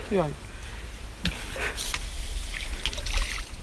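Water sloshing and dripping as a landing net with a freshly caught fish is lifted out of a pond, with three sharp knocks about a second apart.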